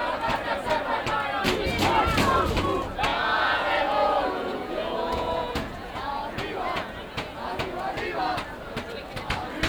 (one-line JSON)
{"title": "Sol, Madrid, Spain - 2014-06-02 Poner el cuerpo", "date": "2014-06-02 21:15:00", "description": "2014-06-02. Manifestation to celebrate the Abdication of King Juan Carlos. A group of youths block the gate of the metro station in order to keep it open for more activists.", "latitude": "40.42", "longitude": "-3.70", "altitude": "665", "timezone": "Europe/Madrid"}